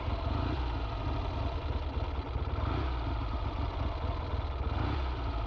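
1971 Triumph Trophy TR6C's 650 cc single-carburettor parallel-twin engine running steadily at idle.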